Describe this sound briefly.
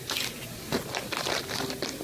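Plastic packaging and sweet wrappers crinkling as small wrapped sweets and nuts are taken out by hand and set down.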